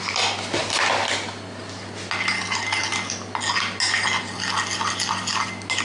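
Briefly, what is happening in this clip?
Metal teaspoon stirring cocoa powder into condensed milk in a ceramic cup.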